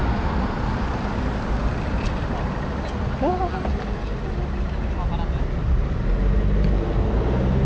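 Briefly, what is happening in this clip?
Street ambience with road traffic passing.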